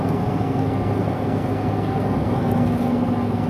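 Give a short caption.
Steady cabin drone of a Bombardier CRJ700 climbing out after takeoff: its rear-mounted General Electric CF34 turbofans and rushing air make a constant low hum with several steady tones above it.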